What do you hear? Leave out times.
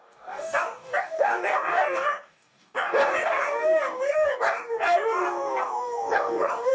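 A husky and other dogs howling together in long, wavering, overlapping howls that slide up and down in pitch.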